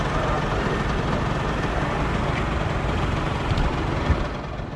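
Steady street traffic noise: passing motorcycles, three-wheelers and cars with their engines running, the noise easing off a little near the end.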